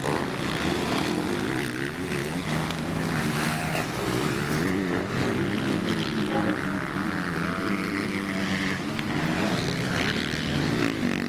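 Motocross bikes racing on a dirt track, their engines revving, the pitch rising and falling again and again as the riders work the throttle.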